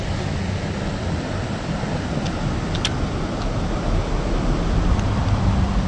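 Steady rush of flowing creek water. A single sharp click comes about three seconds in, with a few faint ticks around it.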